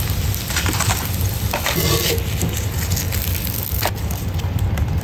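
Wooden spatula scraping across a cast iron skillet as cheese-topped toast is lifted out, over a faint sizzle of frying. There are a few short, sharp scrapes and clicks, about two seconds in, near four seconds and at the end.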